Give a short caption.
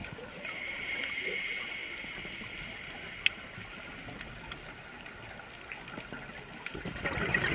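Scuba diver breathing underwater through a regulator.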